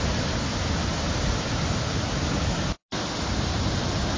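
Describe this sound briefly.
Large glacier-meltwater waterfall pouring down rocky tiers: a steady, loud rush of water.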